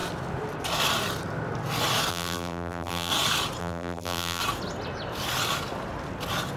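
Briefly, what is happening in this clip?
Metal fan rake dragged over gravel and dirt.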